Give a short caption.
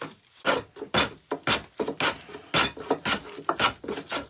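Steel hand file drawn back and forth across the willow graft block on a cricket bat's toe, shaping it in quick repeated rasping strokes.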